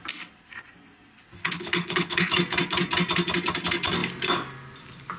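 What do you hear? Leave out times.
Metal clinking and knocking as a steel wheel hub is set up on a homemade hydraulic press.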